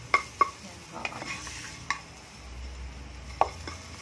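Spatula stirring a blended garlic, coriander-root and pepper paste in oil in a nonstick wok, knocking and scraping against the pan about five times, over a light sizzle of frying.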